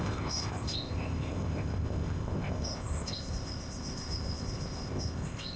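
A small songbird singing over a steady low outdoor rumble: a few short high chirps about half a second in, then a rapid high trill of evenly repeated notes lasting about two seconds from around three seconds in, ending with a short down-slurred note.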